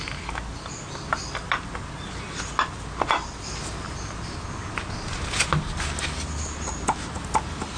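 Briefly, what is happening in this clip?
Cast-iron gearbox housing halves and gears of a hand-cranked forge blower clinking and clicking as they are handled and fitted together.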